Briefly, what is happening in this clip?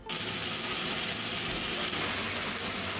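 White fish fillets sizzling in hot oil in a non-stick frying pan.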